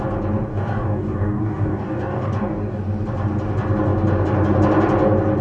Bd Pierre-Paul Riquet, Toulouse, France - metalic vibration 01
ventilation system metalic vibration
Capatation : ZOOMh4n + AKG C411PP
France métropolitaine, France, 26 March 2022